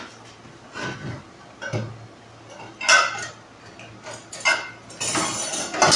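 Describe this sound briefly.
Kitchen handling sounds: a string of knocks and clinks of dishes, utensils and containers.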